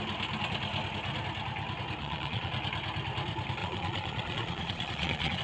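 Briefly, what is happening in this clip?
Power tiller's single-cylinder diesel engine running steadily under load as the tiller works through a wet paddy field, with an even, rapid firing beat.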